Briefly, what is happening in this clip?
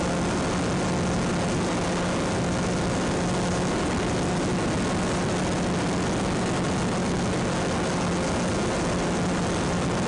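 Turnigy Park 250 2200 kV brushless electric motor spinning a 5 x 4.3 propeller at steady cruise, a loud even drone with a steady hum and rushing air noise over the on-board camera's microphone.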